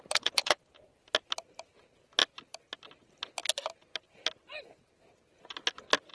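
Irregular metallic jingling and clicking, in quick clusters, from the gear on a dog wearing a head-mounted camera as the dog moves about, heard right at the camera.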